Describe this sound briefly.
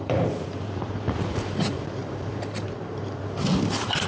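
Carbon-fibre detector enhancer tubes being handled and set down on a wooden desk: scattered light knocks and clicks.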